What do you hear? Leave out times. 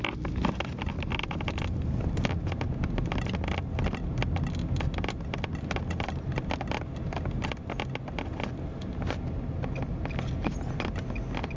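Car driving slowly along a town street, heard from inside the cabin: a steady low engine and road rumble.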